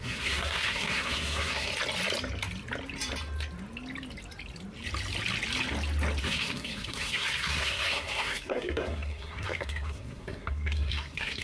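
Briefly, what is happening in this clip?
Tap water running and splashing into a steel bowl of raw chicken wings as they are rinsed and rubbed by hand, in two main stretches.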